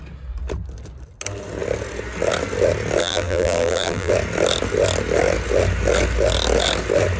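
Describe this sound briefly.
Old electric hand mixer running.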